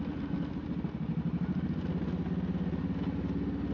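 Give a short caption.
Honda VTX 1800's big V-twin engine running steadily at low road speed.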